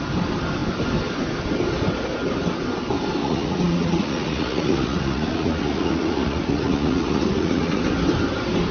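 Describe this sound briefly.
Aircraft engine noise.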